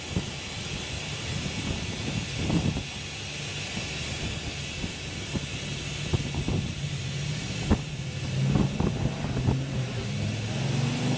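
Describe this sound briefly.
Steady hiss of a suction tool drawing engine oil out of the engine bay, with scattered light knocks of handling.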